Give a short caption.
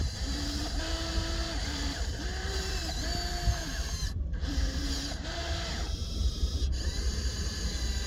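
Small electric motors of a Huina 1593 RC excavator whining as its boom, arm and bucket move, the pitch stepping up and down again and again as the controls are worked.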